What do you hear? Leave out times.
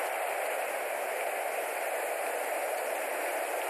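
Steady rainfall, a constant even hiss with no distinct sounds over it.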